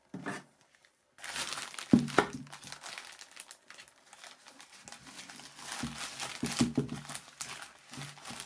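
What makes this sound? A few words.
plastic mailer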